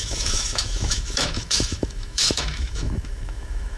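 Steel tape measure being handled while measuring: a short rasp near the start as the blade is drawn out, then a few sharp, irregular clicks and taps of the blade and case against the wooden crib rail.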